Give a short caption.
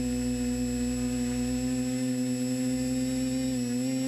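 Drone motors and propellers running steadily, heard from the craft's own onboard camera as a loud pitched hum.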